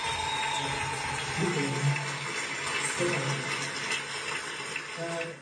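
Steady rushing outdoor noise of water at the shore, with a person's voice heard briefly a few times.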